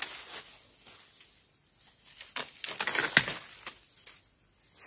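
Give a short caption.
Dry bamboo leaf litter crunching underfoot and bamboo stems and leaves rustling as someone pushes into a bamboo clump. It comes in irregular bursts of rustling with quieter gaps between.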